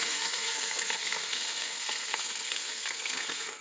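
Marinated chicken pieces sizzling as they hit hot oil in a steel pot, a dense frying hiss that dies down a little near the end.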